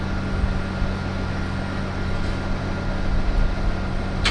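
Versatile 365 tractor's diesel engine idling steadily, with a couple of sharp knocks near the end.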